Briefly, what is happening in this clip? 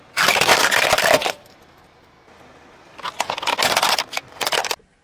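A car tyre rolling over and crushing toys.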